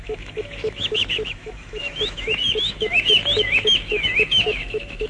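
Birds chirping in quick, short calls through most of the stretch, over a steady low note repeating about three times a second.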